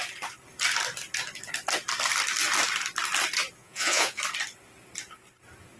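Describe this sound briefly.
Plastic snack bag crinkling and rustling in repeated bursts as a hand handles it and reaches inside.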